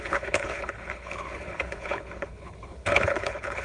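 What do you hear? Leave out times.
Crinkling and rustling of a plastic bag of flaked coconut being handled and shaken out into a measuring cup, with many small clicks and taps.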